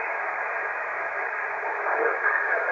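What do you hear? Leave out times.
HF transceiver receiving on the 20 m amateur band as the dial is tuned down: a steady hiss of band noise.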